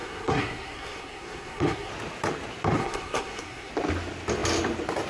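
A basketball in play: a run of sharp knocks as the ball hits the backboard and rim and bounces on the blacktop, about five in the first three and a half seconds, then fainter.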